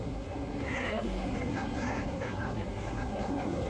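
Electric commuter train standing at the platform with a steady hum and a low rumble. Faint voices are heard nearby.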